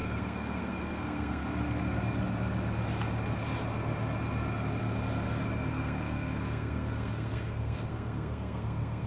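A steady low hum from a running motor, with a few faint, brief hisses over it.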